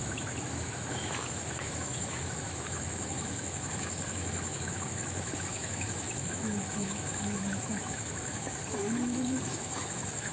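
Insects chirring steadily at a high pitch, with a single sharp click about one and a half seconds in.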